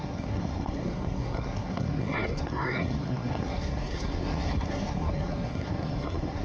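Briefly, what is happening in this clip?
Shallow floodwater running steadily over grass, with wind buffeting the microphone and scattered light splashes of rubber boots stepping through the water.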